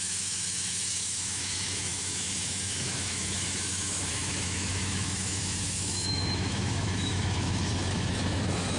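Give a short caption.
A BNSF GE Dash 9-44CW diesel-electric locomotive passing close by under power, its engine running with a steady low drone.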